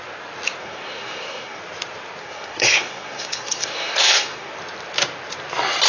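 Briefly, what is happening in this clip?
Fingernails picking at the backing film on a strip of silicone fusion tape: faint scattered clicks.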